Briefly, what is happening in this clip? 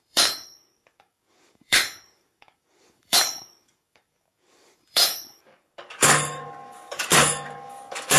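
Hand hammer blows on red-hot steel bar at the anvil. A quick run of strikes opens.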